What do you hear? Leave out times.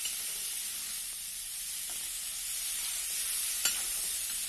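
Ridge gourd flower buds sizzling in oil in a metal kadhai while a spatula stirs them, with occasional sharp clicks and scrapes of the spatula against the pan. The sizzle gradually quietens.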